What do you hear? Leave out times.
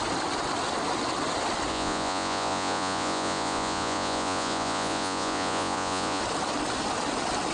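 Small forest brook running and splashing over stones and little cascades.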